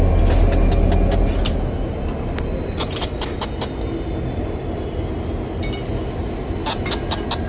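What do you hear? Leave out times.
Steady low rumble of a standing locomotive under a faint steady whine, with scattered metallic clicks from the coupling gear being handled.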